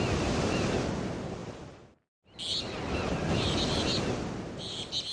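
Nature ambience: a steady rushing noise with birds chirping. It fades out about two seconds in, and after a brief silence the rush returns with bursts of high chirping.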